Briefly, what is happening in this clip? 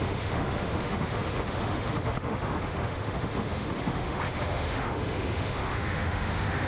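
Heavy, steady wind rush on the microphone of a camera riding on a moving motorcycle at road speed, with the motorcycle's engine and tyre noise running underneath.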